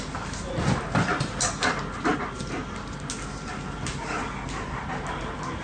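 German shepherds panting, with a cluster of short, sharper sounds between about a half and two seconds in.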